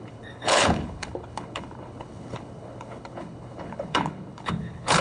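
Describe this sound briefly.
Milwaukee cordless ratchet driving a socket to tighten the nuts on an air-spring bracket.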